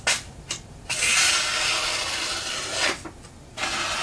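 Kizer Sheepdog's 154CM steel tanto blade slicing through printer paper in a cut test of its factory edge, the cuts hissing. A few short strokes come first, then a long drawn slice of about two seconds and another near the end.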